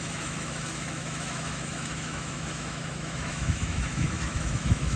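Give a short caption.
A small engine running steadily with an even low hum.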